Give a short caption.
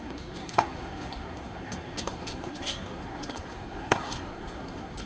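Tennis rally on a hard court.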